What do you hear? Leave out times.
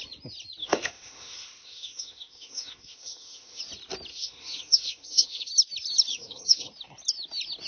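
A box of baby chicks peeping continuously: many rapid, high-pitched peeps overlapping.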